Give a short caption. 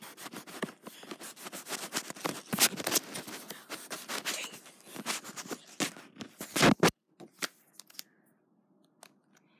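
Old paper rustling and scraping right against a phone's microphone, with irregular handling clicks and knocks.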